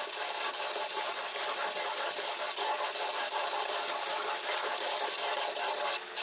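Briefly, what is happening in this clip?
Diamond sharpening plate on a fixed-angle guided knife sharpener scraping back and forth along the edge of a clamped steel kitchen knife.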